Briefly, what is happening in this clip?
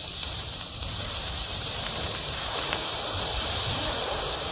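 A hot blade sizzling as it sinks through a tomato.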